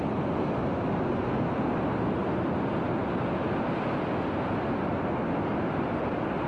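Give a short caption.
Steady rushing noise of ocean surf, mixed with wind on the microphone.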